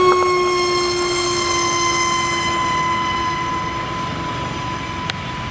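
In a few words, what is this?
propeller motor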